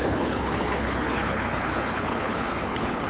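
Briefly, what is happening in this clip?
Road traffic noise.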